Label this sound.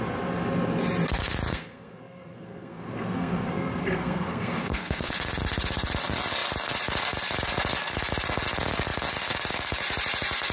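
MIG welder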